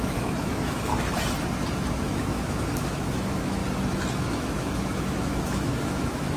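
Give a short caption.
Steady running-water noise in a sea-turtle pool, under a constant low hum.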